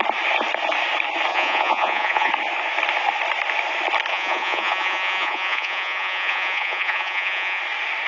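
Swollen, fast-running river in flood, a loud steady rush of water over rocks, with faint splashes as waders push through it. Heard through a phone microphone, so it sounds thin and band-limited.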